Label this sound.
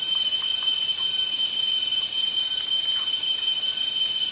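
insects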